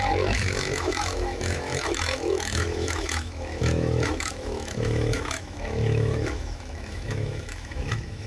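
Beyblade Burst spinning top (Gargoyle G5) spinning and scraping on a plastic Beyblade stadium floor, with rattling and small clicks. It is loudest at first, swells a few times as the top wanders across the floor, and grows quieter as it slows down.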